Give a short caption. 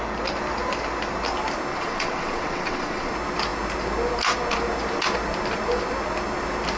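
3x3 Rubik's Cube being turned rapidly by hand in a speedsolve: a run of quick, irregular plastic clicks as the layers snap round.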